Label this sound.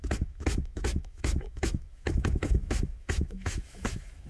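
knocks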